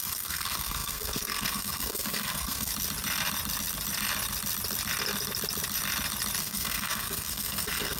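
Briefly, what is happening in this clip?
Wilesco live-steam model traction engine running under steam: a rapid, even chuffing and light mechanical clatter over a steady hiss, with a few dull knocks.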